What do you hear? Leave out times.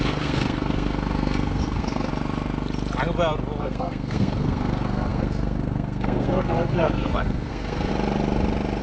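A small engine on a fishing boat running steadily throughout.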